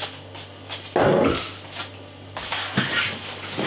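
Beer bottles and cans being handled as they come out of a cardboard box: scattered knocks and clinks, with one loud knock about a second in and a stretch of rustling and clattering in the last second and a half.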